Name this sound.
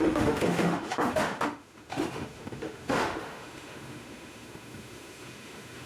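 clatter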